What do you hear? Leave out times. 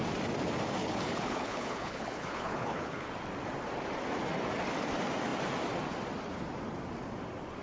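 Sea waves breaking and washing up on a sandy beach.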